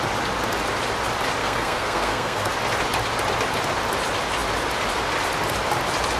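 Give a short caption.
Steady rain falling, an even, unbroken hiss of many drops with no change in strength.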